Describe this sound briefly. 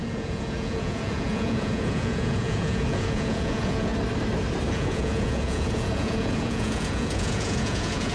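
A diesel freight locomotive's horn sounds for the grade crossing: two long blasts.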